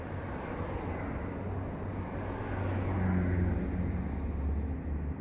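Low, steady rumble of a motor vehicle engine, with a hum that strengthens about three seconds in.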